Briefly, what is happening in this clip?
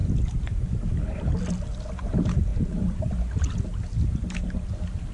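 Canoe paddling: paddle strokes in the water, with water washing and dripping along the hull, over a steady low rumble of wind on the microphone.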